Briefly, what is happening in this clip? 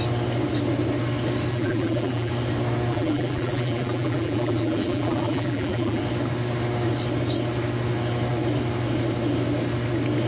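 Crickets trilling steadily in a high, continuous chirp, over a low steady hum.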